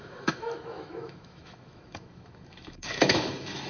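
Hand banging on a house window: a few faint clicks, then about three seconds in a loud burst of rapid knocks and rattling.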